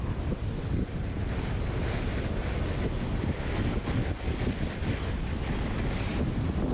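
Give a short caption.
Heavy wind buffeting on the microphone of a camera moving fast downhill.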